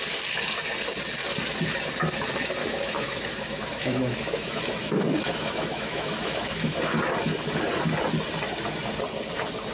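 Chopped onion dropped into hot oil in a frying pan, sizzling loudly at once and then settling into a steady frying hiss. A few light knocks sound partway through.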